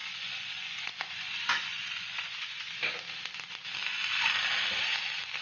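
Chopped onions sizzling in hot oil in a cast-iron kadhai, stirred with a slotted steel spatula. The spatula scrapes and taps against the iron pan a few times over the steady sizzle.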